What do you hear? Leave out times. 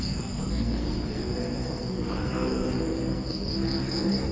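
Crickets and other evening insects: a high, rapid pulsed chirping that comes and goes in three spells, over a steady high-pitched buzz.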